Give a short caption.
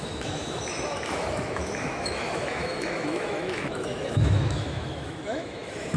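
Table tennis ball knocking on bats and table during play.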